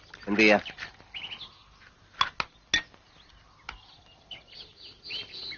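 A short spoken word, then faint bird chirps and three light, sharp clinks of glass about two to two and a half seconds in.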